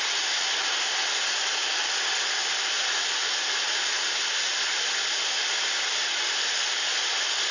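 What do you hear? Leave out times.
Steady, loud hiss of steam escaping from a standing steam locomotive.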